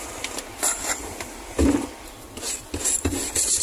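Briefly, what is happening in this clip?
Light scratching and rubbing strokes of hand work on the model diorama scenery.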